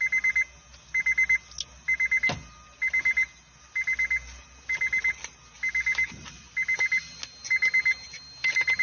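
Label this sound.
car chime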